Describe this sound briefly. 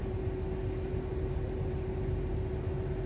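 Ferry's engine running steadily underway: a constant drone with a steady hum tone, over the rush of water churned up in the wake.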